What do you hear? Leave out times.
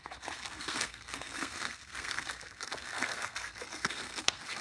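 Plastic bubble-wrap packaging crinkling and crackling as it is handled and pulled away from a boxed album.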